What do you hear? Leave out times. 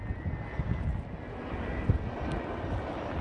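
Avro Vulcan XH558's four Rolls-Royce Olympus turbojets rumbling as the delta-wing bomber flies past.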